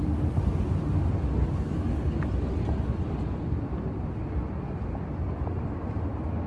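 Steady low rumble of city background noise, with a few faint ticks.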